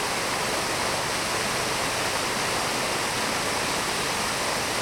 Orléans, fontaine Place du Martroi
Fontaine de droite à la place du Martroi, Orléans (45 - France)
Orléans, France